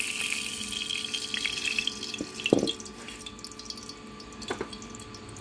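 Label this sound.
frying oil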